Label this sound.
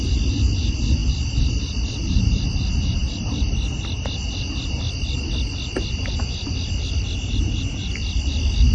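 insects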